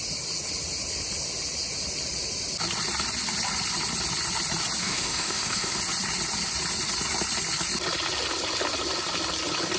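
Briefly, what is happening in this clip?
Steady, high-pitched insect chorus chirring without a break.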